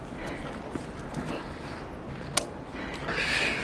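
A pistol's hammer clicks once, sharply, a little over halfway through, misfiring on a dry snap instead of a shot, over quiet outdoor ambience. A short rustle follows near the end.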